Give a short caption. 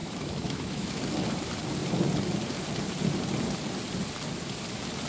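Torrential rain falling steadily.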